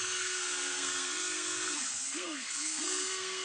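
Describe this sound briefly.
Huina RC excavator's electric motors whining as the boom, arm and bucket move.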